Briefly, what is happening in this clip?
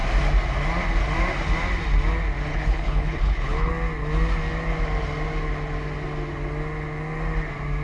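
Snowmobile engine running at a steady pitch under throttle, with low wind rumble on the microphone.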